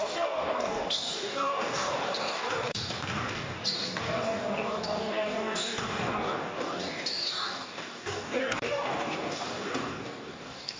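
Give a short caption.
A basketball bouncing repeatedly on a gym floor amid players' indistinct voices, echoing in a large gymnasium.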